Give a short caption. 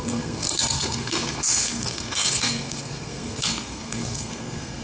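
Close-miked eating sounds: rice and curry gathered by hand from a steel plate and eaten from the fingers, heard as a cluster of sharp wet smacks and clicks.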